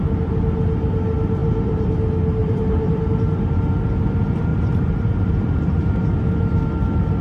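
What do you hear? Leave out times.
Cabin noise inside an Airbus A319 descending on approach: a loud, steady rumble of engines and rushing air, with a steady engine hum that wavers slightly in pitch.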